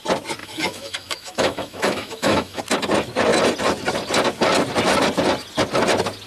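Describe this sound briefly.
Hand tools clicking and knocking on the metal parts of a T-150K tractor's stopped engine as it is being taken apart.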